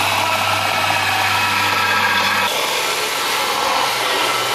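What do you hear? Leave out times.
Handheld electric polisher running steadily as it is worked along the edge of a stainless-steel channel letter, a motor hum with a wavering higher whine.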